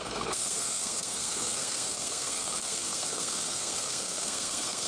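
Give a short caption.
HVLP spray gun, a 3M Performance Spray Gun with a 1.4 mm tip, hissing steadily as it atomizes single-stage urethane paint. The hiss breaks off briefly several times.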